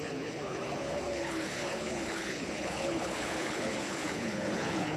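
A pack of dirt late model race cars' V8 engines running hard, loud and continuous, with several engine notes rising and falling in pitch as the cars pass.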